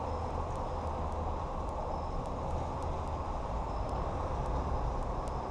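Steady low rumbling outdoor noise with no distinct events, with faint, evenly spaced high ticks over it.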